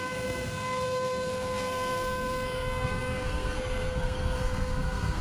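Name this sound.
siren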